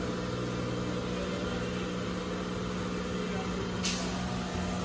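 Steady mechanical hum with a few droning tones, and one short knock about four seconds in.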